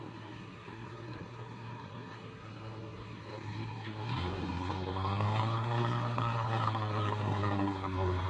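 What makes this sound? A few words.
backhoe loader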